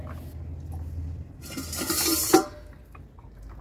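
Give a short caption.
Labrador puppy gnawing on a chew stick, with many small clicks and crunches of its teeth.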